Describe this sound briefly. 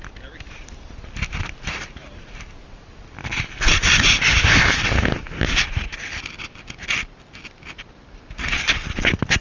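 Handling noise from a handheld action camera: fingers rubbing and knocking on its housing, in several loud bursts.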